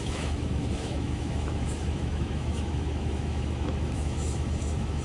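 A steady low motor hum, with short faint clicks over it.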